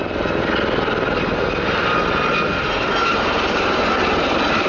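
Westland Gazelle helicopters flying a display: a steady, rapid rotor chop with a high whine above it.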